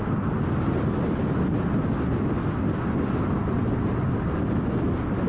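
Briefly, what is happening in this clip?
Steady driving noise of a car moving along a road.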